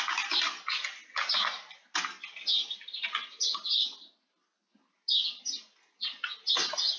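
Computer keyboard typing: a run of quick key clicks that stops for about half a second near the middle, then a few more keystrokes.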